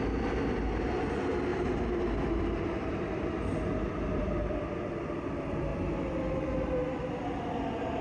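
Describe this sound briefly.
Seoul Subway Line 7 electric train pulling into the station and braking.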